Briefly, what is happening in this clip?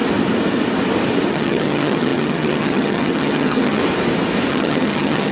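Long freight train of covered sliding-hood wagons rolling steadily past, a continuous rumble of wheels on the rails.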